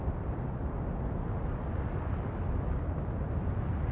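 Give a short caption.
A steady, low rumbling roar of noise that slowly grows louder.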